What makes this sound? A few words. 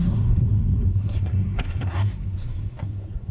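car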